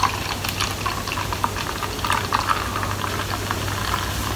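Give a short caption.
Lager poured slowly from a glass bottle into a glass: faint.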